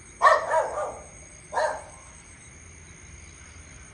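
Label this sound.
dog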